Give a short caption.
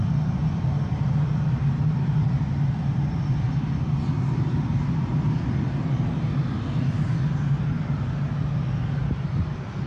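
Twin jet engines of a Swiss Air Force F/A-18 Hornet fighter running at low taxi power.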